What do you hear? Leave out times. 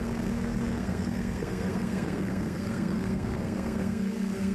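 DJI Flamewheel 450 quadcopter's electric motors and propellers running with a steady buzzing hum, heard close up from on the airframe.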